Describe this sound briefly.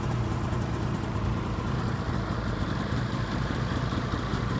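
2012 Arctic Cat XF 800 snowmobile's two-stroke twin engine idling steadily.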